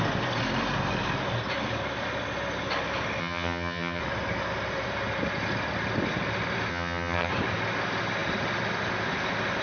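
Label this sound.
reach stacker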